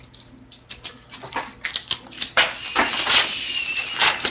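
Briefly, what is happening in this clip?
Foil trading-card pack wrapper crinkling and tearing as it is ripped open by hand, in a run of irregular crackles and rustles.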